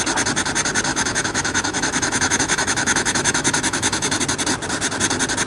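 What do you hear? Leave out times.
Sharpie fine-point marker coloring in on drawing-pad paper with rapid back-and-forth strokes.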